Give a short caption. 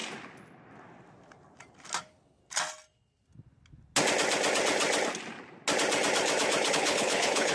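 Browning M1919A4 belt-fed machine gun chambered in 7.62x54R firing fully automatic bursts.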